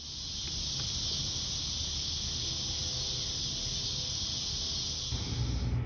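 Steady, high-pitched chorus of insects, fading in at the start and cutting off about five and a half seconds in.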